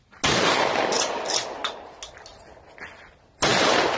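Two shots from a Remington 870 Express 12-gauge pump-action shotgun, about three seconds apart, each echoing away over a second or so. Short sharp clacks of the pump action being worked come between them.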